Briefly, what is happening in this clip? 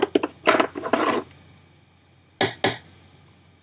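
Wooden fingerboard deck being popped on a hard surface: a run of light clacks.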